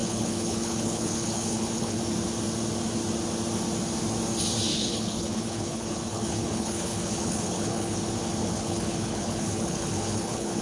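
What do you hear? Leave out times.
Steady loud mechanical drone with a constant low hum, from the spray-finishing equipment and booth ventilation while a spray gun coats wooden cabinets.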